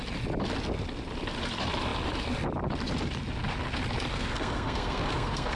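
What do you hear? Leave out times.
Wind rushing over an action camera's microphone while a YT Jeffsy mountain bike rolls down a dirt trail, its tyres running on the dirt and the bike clattering over bumps in many short knocks.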